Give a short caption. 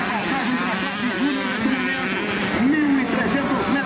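Several small two-stroke motocross bikes racing on a dirt track, their engines revving up and down so that the pitch wavers constantly as they go through the corners.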